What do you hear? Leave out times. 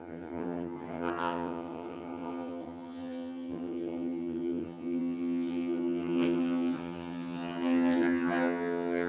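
Puma kit car's engine at full racing revs up a hillclimb, its pitch repeatedly rising and dropping as it changes gear and slows for corners.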